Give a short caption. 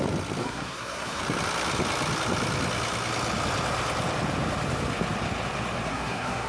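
Ford TW35 tractor's 6.6-litre six-cylinder diesel engine running steadily.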